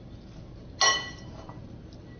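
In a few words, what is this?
mixing bowl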